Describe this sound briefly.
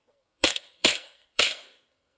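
Seven shots from a compact PDW-class rifle fired close to the microphone.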